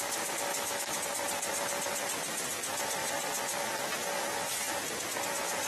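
A small sponge dabbed quickly against a clay pancake to stipple on acrylic paint, making light, soft pats about six a second over a faint steady hum.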